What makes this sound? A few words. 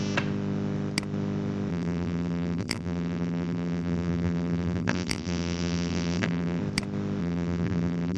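computer mouse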